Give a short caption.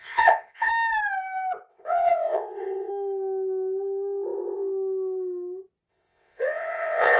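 Trail hound howling and baying in a series of about ten loud calls, most sliding down in pitch.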